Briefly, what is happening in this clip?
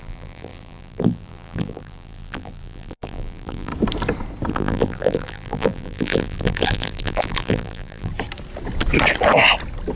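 Water lapping against a kayak hull, with scattered small clicks and knocks from handling fishing gear.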